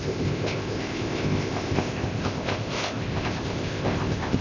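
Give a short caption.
Freight train of open gondola wagons rolling past close by: a steady rumble of steel wheels on the rails, with repeated clacks as the wheels cross rail joints and now and then a high wheel squeal.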